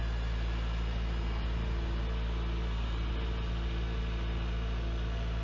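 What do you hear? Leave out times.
A vehicle engine running steadily at idle, a constant low hum throughout.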